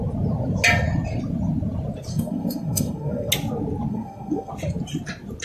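Small freshwater snail (gugli) shells clicking against each other and against a steel bowl as they are picked from a pile and dropped in one by one. The clicks are faint and irregular, with sharper ones about half a second in and about three seconds in.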